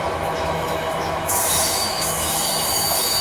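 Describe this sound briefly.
Freight train's container flat wagons, mostly empty, rolling away on curved track: a rumble of wheels on rail with a steady squeal of wheel flanges, fading as the last wagon goes away.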